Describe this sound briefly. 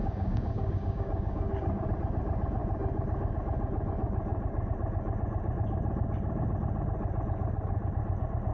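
Motorcycle engine running steadily as the bike rides along, a constant low rumble with road and wind noise, heard from a camera mounted on the handlebars.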